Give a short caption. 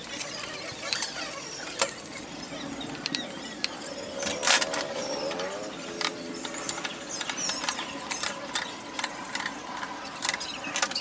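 Irregular clicks, clinks and knocks of hand tools and metal parts being handled while a scooter engine is assembled by hand.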